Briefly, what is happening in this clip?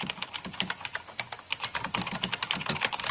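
IBM Model M buckling-spring keyboard being typed on fast, a dense stream of sharp key clicks.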